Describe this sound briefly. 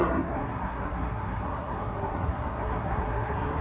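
Steady noise of street traffic.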